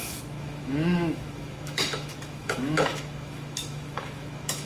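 A mouthful of buckwheat noodles slurped right at the start, then chewing with two short hummed "mm" sounds of enjoyment. Chopsticks click against the dishes a few times over a steady low hum.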